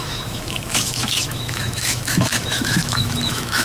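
Thin, flexible fillet knife cutting through a redfish, a run of short crunching and scraping strokes as the blade works the fillet off the carcass.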